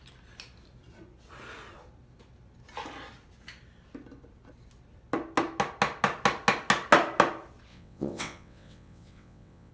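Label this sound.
wood tapping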